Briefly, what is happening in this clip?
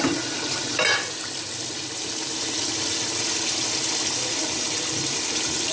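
Beef and masala sizzling steadily in an aluminium pot as they are browned, with a few knocks of a wooden spoon against the pot.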